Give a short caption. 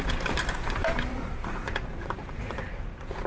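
Irregular clicking and rattling of hands twisting the plastic binding-post knobs on a speaker's terminal plate and handling the speaker wire while the wire is tightened in place.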